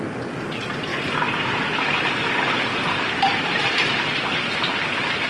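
Beaten egg sizzling on a hot iron griddle, the sizzle building about a second in as the egg is ladled on, with one sharp pop about three and a half seconds in.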